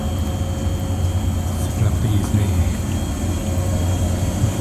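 Stationary 455-series electric train standing at the platform, a steady low hum with a faint high whine.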